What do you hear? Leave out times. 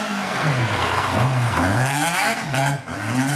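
Peugeot 205 rally car's engine revving hard through a tight hairpin, its pitch rising and falling several times as the throttle is worked.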